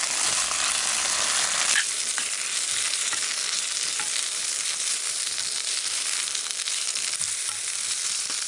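Bok choy sizzling in hot oil in a wok over high heat as it is stir-fried and turned with a spatula: a steady frying hiss with faint scrapes. About one and a half seconds in, the lower part of the sound drops away and a lighter sizzle carries on.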